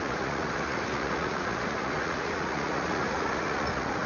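Floodwater rushing steadily, an even noise with no breaks.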